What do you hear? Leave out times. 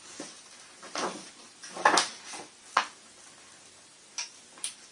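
About eight light, irregular clicks and taps.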